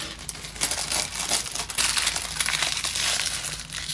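Clear plastic LEGO parts bag crinkling as it is handled, with light clicks of loose plastic bricks being moved about on the table.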